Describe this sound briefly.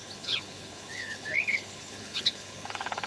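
Woodpecker drumming.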